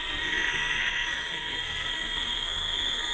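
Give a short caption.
GT Model QS8006 RC helicopter's electric motors and rotors spooling up.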